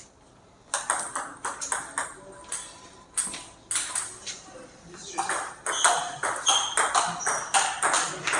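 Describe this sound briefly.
Table tennis balls clicking off rubber paddles and the table in quick rallies.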